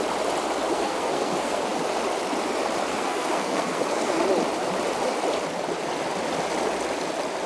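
Shallow river current flowing steadily around legs wading in waders: an even wash of running water.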